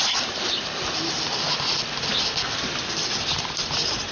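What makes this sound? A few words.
rustling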